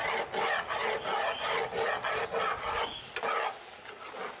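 Metal spoon scraping the bottom of a pan as it stirs thick grated-carrot halwa mixture with the milk nearly cooked off, kept moving so it doesn't stick. Quick scraping strokes, about four a second, stop about three and a half seconds in, with one more stroke just after.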